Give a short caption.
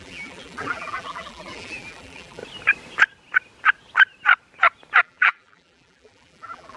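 Merriam's wild turkeys gobbling several times at a distance.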